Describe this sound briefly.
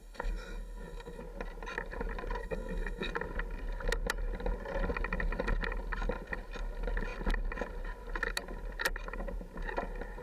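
Off-road motorcycle engine running at low speed over rough ground, the throttle rising and falling, with frequent sharp knocks and rattles as the bike jolts over rocks. Some wind on the microphone.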